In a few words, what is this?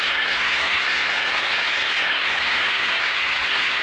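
applause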